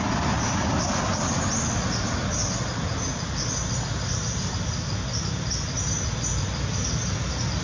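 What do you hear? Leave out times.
Insects chirping in a high, pulsing chorus over a steady low rumble.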